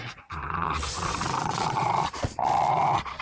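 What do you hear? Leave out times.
Rottweiler growling.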